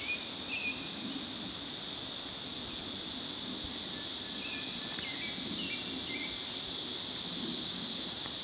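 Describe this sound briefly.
Steady, high-pitched insect chorus droning without a break, typical of a summer forest.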